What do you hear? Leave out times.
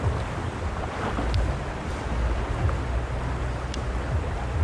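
Steady rush of flowing river water, with wind buffeting the camera microphone as a wavering low rumble.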